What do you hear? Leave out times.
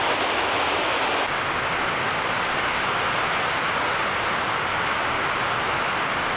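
Steady rushing outdoor noise with no distinct events, like wind or running water in open mountain terrain.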